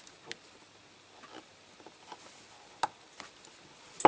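Small clicks and ticks of a diecast model car being handled and worked on between the fingers, with a few scattered clicks and the sharpest one just before the end.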